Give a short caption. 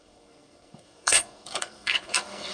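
Ryobi cordless brad nailer shooting brad nails into cedar boards to tack a butt joint. There are about six sharp snapping shots at uneven intervals, some with a soft hiss just before, and lighter knocks from the boards being handled between them.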